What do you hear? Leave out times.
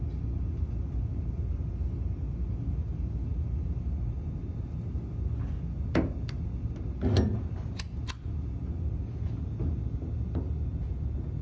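Micro spot dent-repair welder tacking pulling keys onto a car's steel panel.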